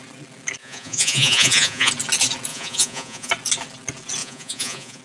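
Pokémon trading cards and a booster pack being handled on a table: faint, scattered clicks and crinkling rustles, with one sharper click right at the start.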